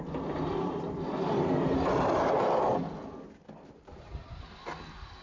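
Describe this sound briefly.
Homemade battery-powered self-propelled wheelbarrow with a snow blade, scraping and crunching through snow with a steady whir of its electric gear motor underneath.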